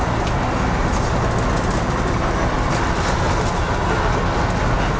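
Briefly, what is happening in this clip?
Interior noise of a LiAZ-5256.13 diesel city bus cruising at highway speed: a steady engine drone mixed with tyre and road noise.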